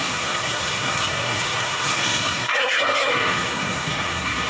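A vehicle horn gives one short honk, lasting under a second, about three seconds in. Behind it is a steady rush of rain and traffic through a flooded street.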